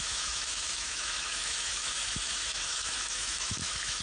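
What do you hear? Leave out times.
Chicken breast pieces sizzling steadily in olive and vegetable oil in a stainless steel pan.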